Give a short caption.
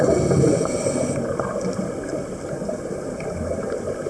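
A scuba diver breathing through a regulator underwater: about five slow breaths, each a bubbly exhalation paired with a short hiss of inhalation, with scattered small clicks between them.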